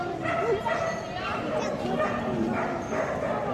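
Dogs yapping and barking over a crowd's chatter.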